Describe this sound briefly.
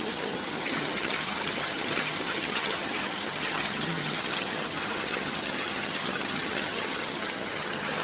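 Steady rush of running water.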